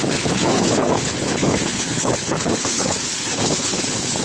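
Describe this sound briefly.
Freight train of gondola wagons passing close at speed.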